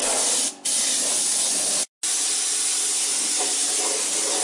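Gravity-feed compressed-air paint spray gun hissing steadily while spraying primer. It breaks off briefly twice, about 0.5 s in and again about 2 s in.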